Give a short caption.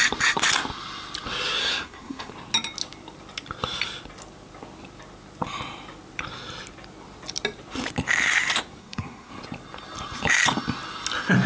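Close-miked chewing and wet mouth smacking with many small clicks and the odd crunch, as a man eats rich buffalo meat and bone marrow.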